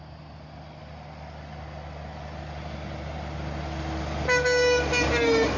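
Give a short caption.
Diesel dump trucks passing on a road, with engine drone and tyre noise.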